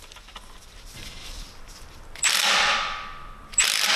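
Impact wrench hammering in two loud, rapid bursts, breaking loose the bolt on a BMW S54 Vanos helical gear. The first burst comes about halfway through and lasts about a second, and the second starts near the end, after a couple of seconds of quieter handling sounds.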